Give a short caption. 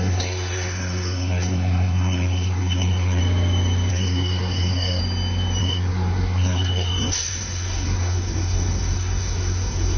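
NJ Transit commuter train rolling slowly into the station and coming to a stop.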